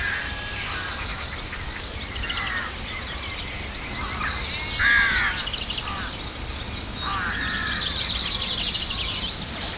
Early morning. 100 yards from the copse, facing west. Lots of birds, and lambs / poultry a long way off at Graston farm. My back was to the tent and you can hear my boy shifting on his air bed every now and then.
Recorded on a Tascam DR-40 with the built in mics set to wide.